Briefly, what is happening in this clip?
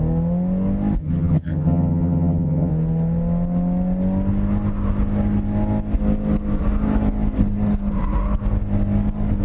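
A car's engine driven hard, its revs climbing and holding high.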